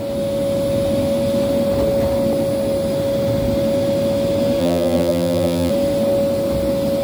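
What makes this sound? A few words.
motor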